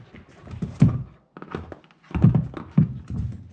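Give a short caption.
Wobble Wag Giggle plastic toy ball being nosed and batted about on a hard floor by a fox terrier puppy: a run of irregular thunks and bumps.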